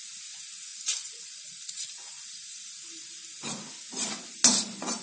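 Spices sizzling in hot oil in a kadhai: mustard seeds, green chillies and ground turmeric, red chilli and coriander powder, a steady hiss with a sharp tick about a second in. From about two thirds through, a metal slotted spoon stirs the spices, scraping and clanking against the pan.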